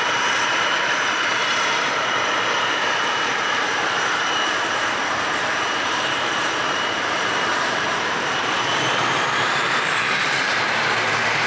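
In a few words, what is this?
turboprop engine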